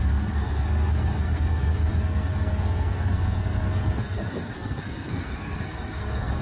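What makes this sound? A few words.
crane engine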